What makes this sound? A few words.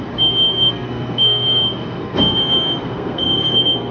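train door beeper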